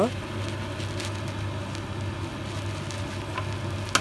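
Butter starting to melt in a hot non-stick pan: a faint sizzle with a few small crackles, over a steady low hum.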